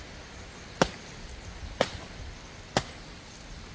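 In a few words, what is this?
tool strikes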